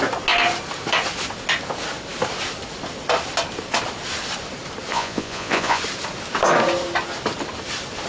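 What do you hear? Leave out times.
Footsteps on the wooden plank floor of a narrow timber-shored tunnel: irregular knocks and clatters.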